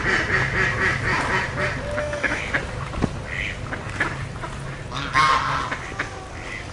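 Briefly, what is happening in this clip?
Ducks quacking.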